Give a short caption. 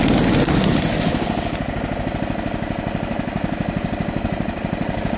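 Husky mini snowmobile engine running under load as it is ridden through snow.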